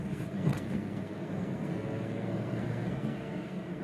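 Car engine and tyre noise heard from inside the cabin while the car accelerates to overtake a slow truck; the engine note creeps up a little. There is a brief tick under a second in.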